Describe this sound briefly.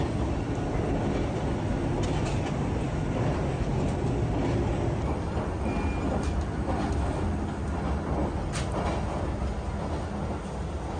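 Moving passenger train heard from inside the carriage: a steady rumble of wheels running on the rails, with occasional short clicks and knocks.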